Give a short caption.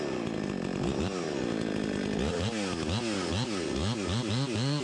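Husqvarna 266XP two-stroke chainsaw running continuously at varying throttle.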